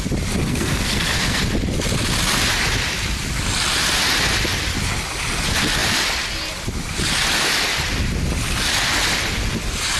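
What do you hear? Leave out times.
Wind buffeting the microphone with a heavy low rumble, over small waves washing at the water's edge.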